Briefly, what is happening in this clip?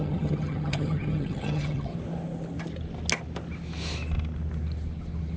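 Bow-mounted electric trolling motor running with a steady low hum.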